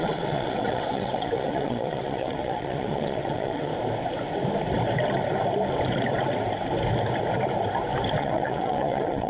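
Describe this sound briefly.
Scuba divers breathing through regulators underwater: a steady low bubbling rumble of exhaled bubbles.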